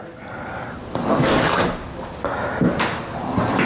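An interior door being handled and opened: a rustling swish about one and a half seconds in, then a few sharp clicks and knocks.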